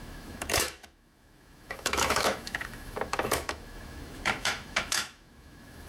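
Sharp mechanical clicks and clacks from handling a Superscope C-205 cassette recorder and a cassette: one loud click about a second in, a quick run of clicks a second later, then single clicks and three more in quick succession near the end.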